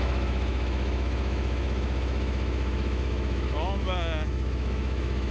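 Farm tractor engine running at a steady speed, heard from inside the cab as the tractor drives across a field: a loud, even low drone.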